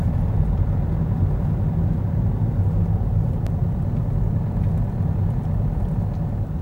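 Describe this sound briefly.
Car driving slowly: a steady low rumble of engine and tyres that eases as the car slows, with a brief click.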